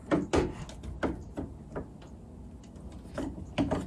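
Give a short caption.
Scattered clicks, taps and scrapes of a screwdriver and copper wire being worked against a metal breaker panel, while a hot wire is fastened to a 20 amp breaker.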